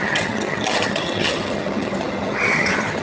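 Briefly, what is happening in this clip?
Close-up eating sounds: wet chewing and lip smacks, with scattered sharp clicks, as rice and fish are eaten by hand from a plate.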